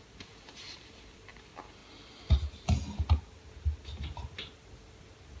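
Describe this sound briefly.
Scattered faint clicks and taps.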